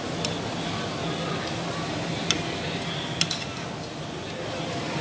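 Busy food-court background chatter with a few sharp clinks of chopsticks and utensils on bowls and plates, the loudest about two and three seconds in.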